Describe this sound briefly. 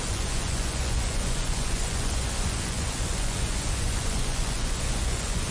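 Steady white noise: an even, unchanging hiss with a deep rumble beneath it.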